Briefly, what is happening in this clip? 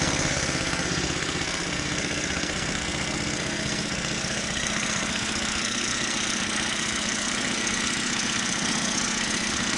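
Briggs & Stratton 16 hp single-cylinder, cast-iron-bore engine driving a 4 kW generator, running steadily at its governed 1800 rpm.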